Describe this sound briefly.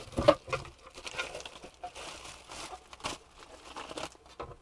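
Plastic packaging crinkling and rustling as it is handled, with irregular small clicks.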